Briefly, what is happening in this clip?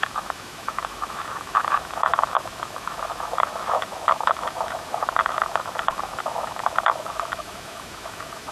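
Maize weevils gnawing through durum wheat grains: an irregular crackle of tiny sharp clicks and scrapes, with a few louder clicks scattered through. These are newly formed adults chewing their way out of the kernels they grew up in, picked up by a high-sensitivity recording.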